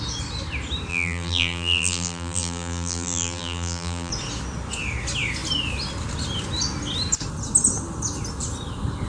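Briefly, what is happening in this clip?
A flock of saffron finches and seedeaters calling.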